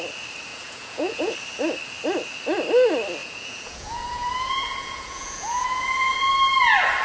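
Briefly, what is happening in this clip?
An owl hooting in a rapid series of short calls, in quick clusters.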